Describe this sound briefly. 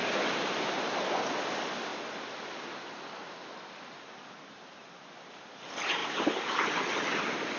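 Ocean surf.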